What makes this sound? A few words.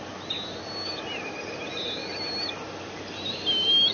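bird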